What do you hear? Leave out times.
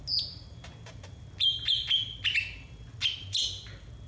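Male konin (kolibri ninja) sunbird singing.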